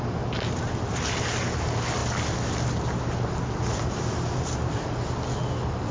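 Steady outdoor background noise with a low hum, and faint footsteps and soft rustles from a person walking on a concrete driveway.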